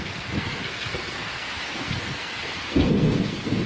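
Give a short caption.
Heavy rain falling steadily.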